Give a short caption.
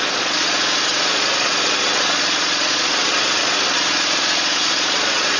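Small petrol engine running steadily, driving the hydraulic pump of a homemade firewood processor.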